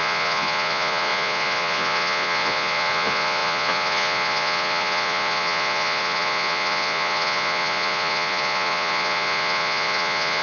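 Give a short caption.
Film projector running: a steady motor and fan whir with the even mechanical clatter of the film transport.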